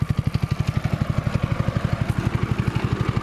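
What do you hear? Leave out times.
Honda 6.5 hp single-cylinder four-stroke go-kart engine breathing through a racing exhaust.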